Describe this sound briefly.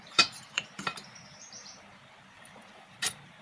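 Near-quiet room tone broken by irregular sharp taps and clicks as a steel try square and small teak strips are handled and set down on a tile floor during pencil marking.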